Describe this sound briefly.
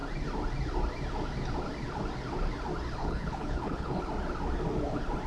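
Prusa i3 RepRap 3D printer's stepper motors whining in quick rising and falling tones as the print head travels back and forth while printing, over a steady low hum.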